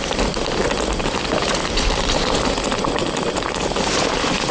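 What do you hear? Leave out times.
Chicken and tomato stew simmering in a camping pot: irregular small pops and crackles over a steady hiss.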